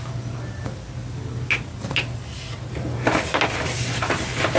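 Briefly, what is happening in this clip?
White slime clicking and popping as it is pressed and squeezed by hand.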